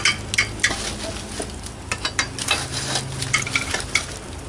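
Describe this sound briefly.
Long metal fire tool knocking and scraping across the hot floor of a wood-fired pizza oven as burning coals are pushed to the side.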